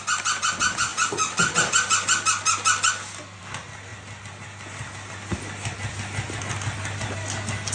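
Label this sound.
squeaky toy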